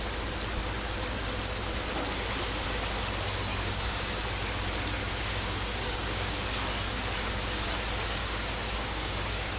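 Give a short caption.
Steady lakeside ambience: a hiss of wind and water over a low, even hum.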